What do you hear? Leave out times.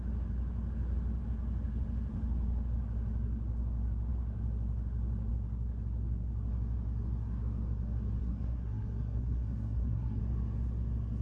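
Inside a Stadler GTW diesel light rail car under way: the diesel engine's steady low drone with the rumble of the wheels on the rails.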